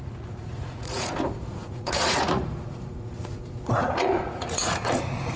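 Hand ratchet and socket tightening a bolt while a wrench holds the nut: the ratchet's pawl clicks in short bursts on each back-stroke, about five strokes, with a few sharper metal clinks.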